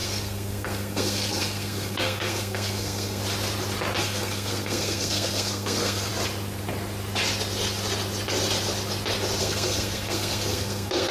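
Chalk scratching on a blackboard in short, irregular strokes as words are written out, with a slightly louder stroke near the end. A steady low electrical hum sits underneath.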